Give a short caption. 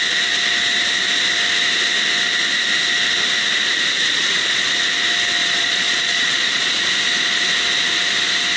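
Jet turbine running steadily on the Turkish National Combat Aircraft prototype: an even, high whine over a loud rushing hiss, with a fainter lower tone that comes and goes.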